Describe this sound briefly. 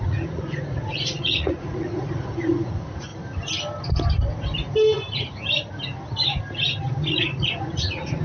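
Budgerigar chicks cheeping.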